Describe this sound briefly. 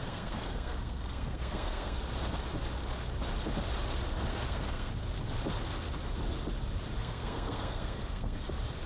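Heavy rain and strong wind on a vehicle at the edge of a tornado, heard from inside the cab: a steady, loud wash of rain with a deep wind rumble and scattered drops tapping on the glass.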